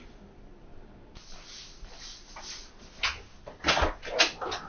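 Handling noises: a run of clicks, knocks and rustles that grows busier after the first second or so, like containers and a cupboard or appliance door being worked.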